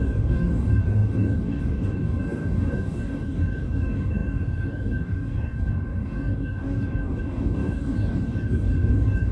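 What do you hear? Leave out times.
Double-stack container well cars of a freight train rolling past close by: a loud, steady rumble of steel wheels on rail, with a steady high tone over it.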